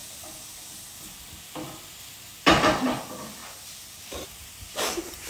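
Steady sizzle of food frying in a pan on the hob. A loud, short bump and rustle comes about two and a half seconds in, with a few softer knocks around it.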